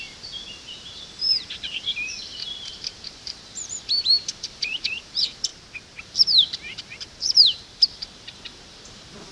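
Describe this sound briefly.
Small birds chirping.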